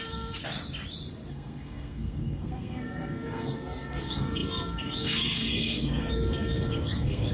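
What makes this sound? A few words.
bird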